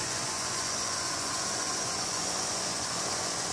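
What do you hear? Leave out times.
Chevrolet Impala engine just started and idling steadily.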